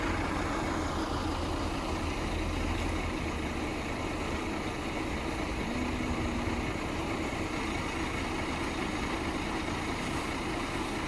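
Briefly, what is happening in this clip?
Heavy diesel engines of a concrete pump truck and a concrete mixer truck running steadily.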